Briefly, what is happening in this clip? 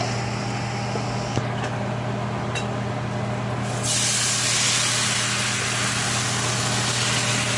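Bánh xèo batter hitting a hot oiled frying pan and sizzling steadily.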